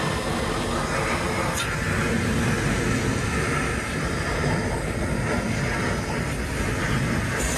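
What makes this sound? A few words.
pressure washer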